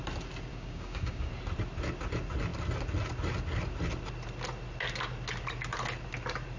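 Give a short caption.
A spoon stirring and scraping in a small glass bowl as a seasoning sauce is mixed.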